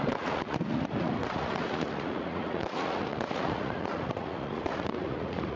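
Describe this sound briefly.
Fireworks and firecrackers going off nonstop, a dense rapid crackle of many sharp bangs overlapping with no pause.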